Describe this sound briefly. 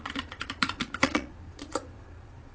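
Typing on the mechanical keyboard of a Hemingway Freewrite Signature Edition smart typewriter.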